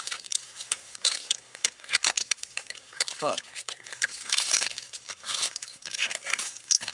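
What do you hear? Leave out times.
A hand digging tool scraping and raking through loose soil, with rapid, irregular clinks and crunches as it strikes buried glass and shards.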